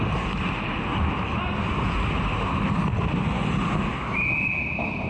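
Hockey skates scraping across the ice amid rink noise and players' voices, then a single steady referee's whistle blast a little over four seconds in, held about a second.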